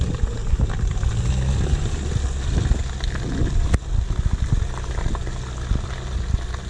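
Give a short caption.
Mitsubishi L200 pickup's engine revving as it pulls through deep mud ruts and drives away.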